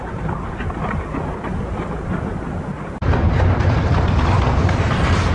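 Ice hockey play in an arena: skates scraping on the ice with faint clicks of sticks and puck over a steady low rumble. The sound breaks off sharply a little after three seconds in and comes back louder and deeper.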